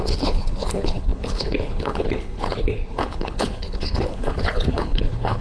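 Close-up eating sounds: biting into and chewing a piece of sauced meat, with many quick, irregular wet clicks and smacks of the mouth.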